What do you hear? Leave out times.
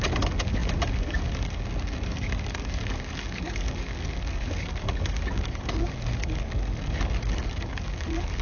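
Heard from inside a Jeep driving a wet dirt road: a steady low drone from the vehicle and its tyres.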